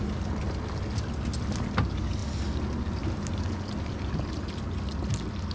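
Low steady hum of a boat on the water, with wind on the microphone and scattered small clicks and knocks as a bait fish is handled and hooked.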